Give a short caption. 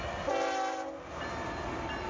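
Diesel freight train's air horn sounding for a grade crossing.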